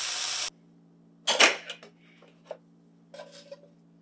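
Eggs and ham sizzling in a frying pan, stopping abruptly under a second in. Then a low steady hum with a few light clicks and scrapes of a spatula against the pan and plates.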